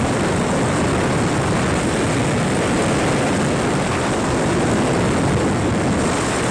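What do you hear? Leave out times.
Mil Mi-8 helicopter in flight, heard from inside, with the steady whine of its twin turboshaft engines and transmission in several held tones.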